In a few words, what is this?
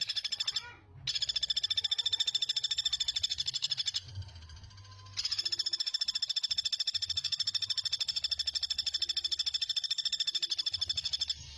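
woodpecker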